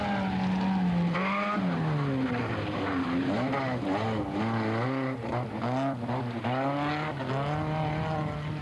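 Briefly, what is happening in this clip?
Rally car engine revving hard.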